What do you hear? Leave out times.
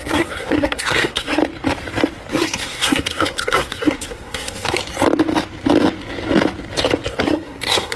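A person biting and chewing frozen frost ice mixed with buckwheat, close to the microphone: a dense, fast run of crisp crunches.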